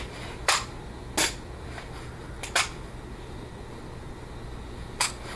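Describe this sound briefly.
A series of sharp mechanical clicks and knocks from a scoped air rifle being handled.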